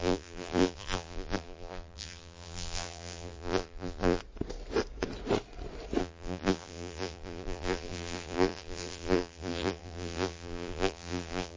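A mouthful of dry, blender-shaved ice being chewed close to a clip-on microphone: a steady run of crisp crunches, about two to three a second.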